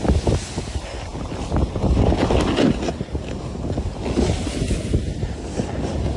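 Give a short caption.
Wind rushing over the microphone of a camera carried downhill at speed, with the scrape and hiss of edges carving through snow, rising and falling in uneven surges.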